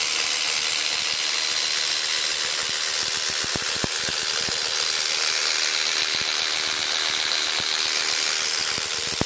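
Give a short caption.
Hercules 12V cordless ratchet running free at full speed, spinning a 14 mm impact swivel socket with no load: a steady whine from the motor and gears, with a couple of faint clicks.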